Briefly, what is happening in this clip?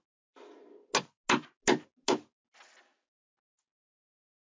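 Small magnetic balls (neodymium magnet balls) clicking sharply as strips and sheets of them snap onto a wall of magnet balls.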